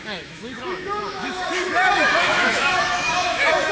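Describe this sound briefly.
Several people's voices talking and calling out at once, overlapping.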